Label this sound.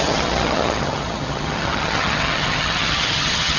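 ocean waves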